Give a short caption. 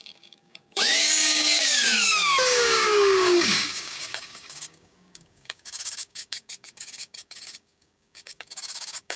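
Electric chop saw (mitre saw) cutting quarter-round beading.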